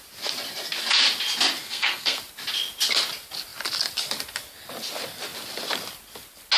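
Irregular clicks, taps and rustles from hands handling small toy pieces and packaging close to the microphone. The sharpest click comes about half a second in, with others around two and a half seconds in and near the end.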